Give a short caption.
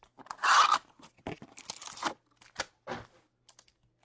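Sealed trading-card box being cut open with a box cutter, with scattered scratches and clicks.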